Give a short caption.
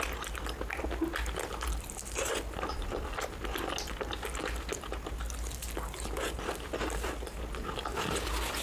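Close-miked eating sounds: continuous wet chewing, smacking and biting of soft curried eggs, chicken and rice eaten by hand, sped up to double speed.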